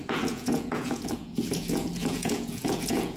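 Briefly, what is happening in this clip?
Stone pestle crushing and grinding shallots, garlic and chillies in a stone mortar (ulekan on cobek).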